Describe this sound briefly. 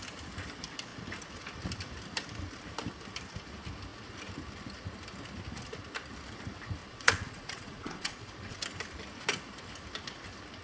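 A fire of burning paper and wood crackling faintly, with scattered sharp, irregular crackles and pops over a low hiss.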